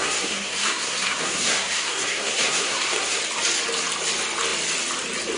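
Tap water pouring steadily into a full plastic bucket while a mop is swished around in it to rinse it.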